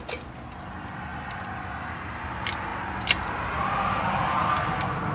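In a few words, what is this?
cable stripper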